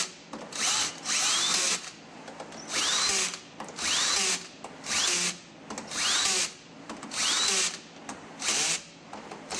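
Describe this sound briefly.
Power drill with a socket bit running down valve-body bolts on an automatic transmission, one bolt after another.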